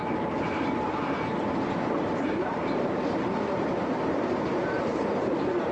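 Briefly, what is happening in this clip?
RER MI79 electric multiple unit running at speed, heard from inside the driver's cab.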